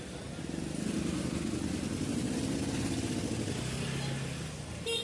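Engine of a motor vehicle running close by, growing louder about half a second in and fading away about four seconds in as it passes.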